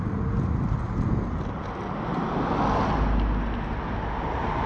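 Wind rushing over the microphone of a bicycle-mounted camera while riding along a street. Heavier low rumbling gusts come about three seconds in and again near the end.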